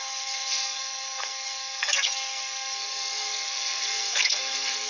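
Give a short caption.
Utility-knife blade scraping and clicking against the plastic case of a Huawei Band 4 as it cuts through the screen adhesive: a few faint, sharp scrapes and clicks.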